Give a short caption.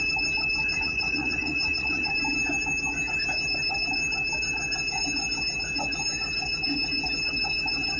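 Candy Smart Touch washing machine spinning its drum on the delicate spin at about 400 rpm: a rapid, even pulsing with a steady high whine over it.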